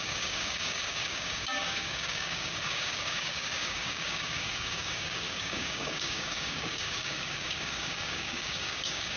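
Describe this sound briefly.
Vegetables stir-frying in a wok over a wood fire: a steady sizzle with occasional sharp clicks of the spatula against the pan.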